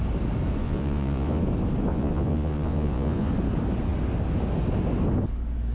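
Wind buffeting a microphone held out of the window of a moving car, over the car's rumble on a dirt road. About five seconds in, the wind noise drops away as the camera comes back inside, leaving a steady low rumble from the car.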